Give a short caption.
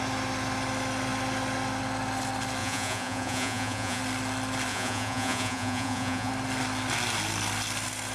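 Tractor engine driving a small tractor-mounted feed grinder, running steadily while dry corn stalks are fed in and chopped.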